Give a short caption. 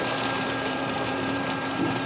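Steady machinery hum with a few faint constant tones, from a research ship's deck machinery.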